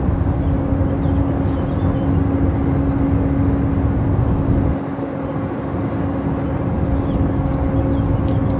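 Diesel engine of an inland motor tanker ship running with a steady hum, under wind rumbling on the microphone. Faint bird chirps are heard now and then.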